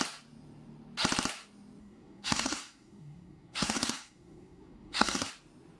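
G&G ARP9 2.0 electric airsoft gun (AEG) firing on full auto in five short bursts of several rapid shots each, about one burst every second and a third.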